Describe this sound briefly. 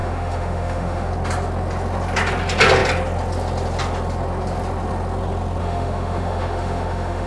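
Ford 8N tractor's four-cylinder flathead engine running steadily at raised throttle while driving a Woods Dixie Cutter M5 rotary brush hog through tall weeds.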